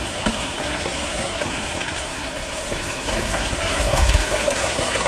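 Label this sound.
water fountain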